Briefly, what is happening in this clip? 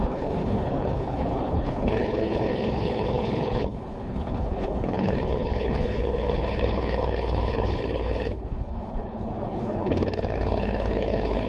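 Detroit Diesel 12V-71 two-stroke V12 diesel of a Kenworth W900A truck running under load.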